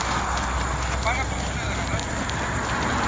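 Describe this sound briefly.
A tractor-trailer dolly on fire, burning with scattered crackles over a steady low hum.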